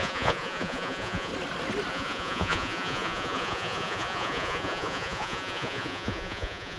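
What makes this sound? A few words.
stream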